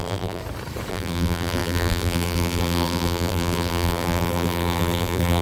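Motorcycles running past on a road, with engine and traffic noise.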